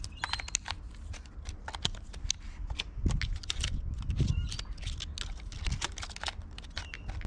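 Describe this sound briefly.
Small plastic and metal clicks and rattles of a 35mm film camera being handled and loaded with a roll of film.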